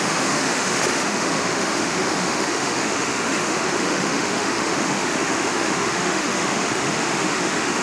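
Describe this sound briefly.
Steady rush of river water running over rapids, an even, unbroken noise.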